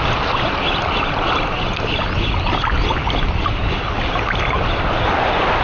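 Small sea waves lapping and splashing close by, with scattered light ticks and drips, and a fuller wash of water swelling up about five and a half seconds in.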